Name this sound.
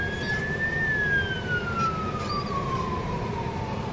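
siren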